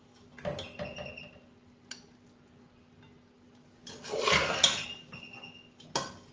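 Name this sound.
spatula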